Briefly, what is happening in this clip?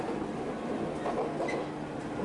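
Running noise inside a Jōmō Electric Railway electric train car, an ex-Keio Inokashira Line car: a steady motor and gear hum with wheels clicking over rail joints.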